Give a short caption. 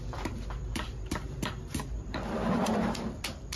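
Large knife scraping scales off a parrotfish on a wooden block.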